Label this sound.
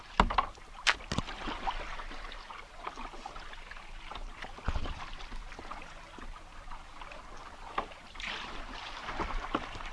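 kayak paddle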